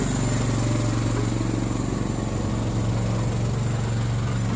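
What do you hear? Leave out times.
Small petrol engine of a Slanetrac HT1000 tracked mini dumper running steadily as the machine is driven along.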